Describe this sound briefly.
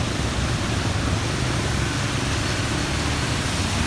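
Steady hiss with a low rumble.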